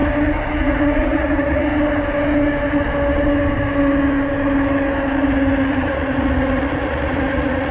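Mountain bike rolling fast on pavement: a steady humming whine from the running gear (freehub or knobby tyres) whose pitch sags slightly near the end as the bike slows, over a low rush of wind on the camera.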